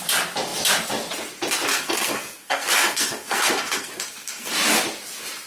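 Irregular knocks, clanks and rattles of metal parts being handled on a tube-frame go-kart-style chassis, about one every half second to a second, with no engine running.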